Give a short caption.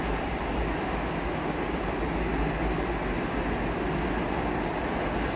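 Freight cars of a long CSX freight train rolling past at steady speed: an even, continuous noise of steel wheels running on the rails.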